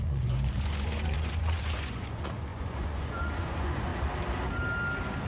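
Motor vehicle engine running amid street noise, a steady low drone that fades after about two seconds.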